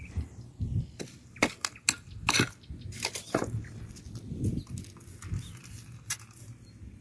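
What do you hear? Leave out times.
Small pick hammer knocking and scraping into stony ground.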